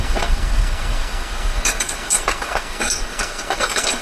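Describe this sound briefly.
Metal tent pegs clinking and rattling against each other and a steel toolbox as a hand rummages through them and picks some out, in two bursts of sharp, ringing clinks. Low wind rumble underneath.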